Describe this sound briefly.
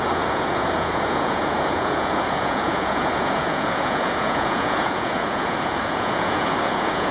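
Mountain torrent rushing and cascading over rocks and small falls, a loud, steady roar of water with no pauses.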